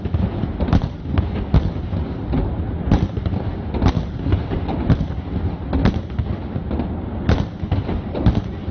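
Aerial fireworks shells bursting in a display: about ten sharp bangs at irregular intervals over a continuous low rumble of further bursts.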